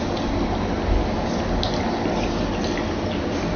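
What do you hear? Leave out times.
Wet eating sounds: fingers scraping the last of mashed potato and lentil dal off a stainless steel plate, with chewing and lip-smacking, as many small irregular clicks and ticks.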